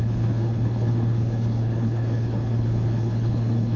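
Steady drone of the Cessna 340's twin turbocharged six-cylinder piston engines and propellers, heard inside the cockpit as an even low hum.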